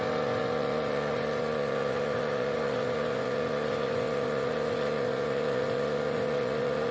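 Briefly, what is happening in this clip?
MultiPro 3/4 HP electric air compressor (DCC-075/10 OW) running steadily, motor and pump going as it fills its tank.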